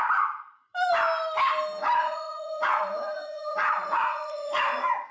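A small dog howling and barking: a long howl note held steady for about four seconds, with short yipping bark-howls breaking in over it five or six times.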